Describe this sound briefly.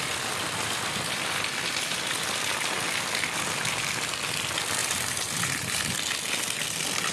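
Heavy rain pouring down and splashing on a concrete courtyard floor, a steady dense hiss.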